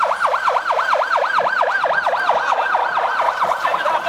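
Emergency vehicle siren in a fast yelp, its pitch sweeping up and down about four times a second.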